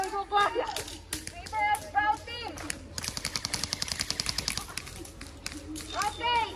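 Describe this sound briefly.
Airsoft guns firing on full auto.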